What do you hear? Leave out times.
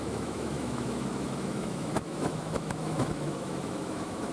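A road vehicle's engine running, its pitch drifting a little up and down.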